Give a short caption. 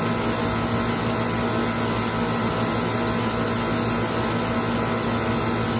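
A steady machine hum made of many held tones, unchanging throughout.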